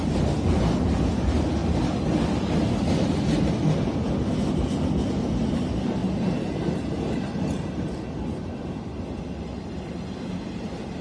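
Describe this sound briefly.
A CSX freight train's cars rolling past at close range.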